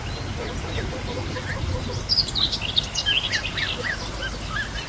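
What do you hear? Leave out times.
A flock of domestic geese with goslings calling.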